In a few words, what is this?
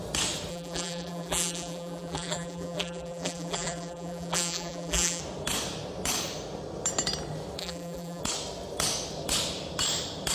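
hammer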